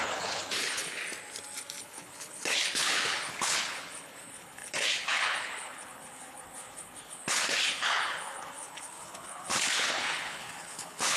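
Gunshots from other shooters on the range: about seven sharp reports at irregular intervals, each trailing off in a short echo.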